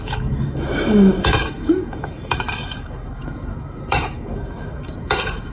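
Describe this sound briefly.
Metal cutlery clinking and scraping against a plate as food is scooped up.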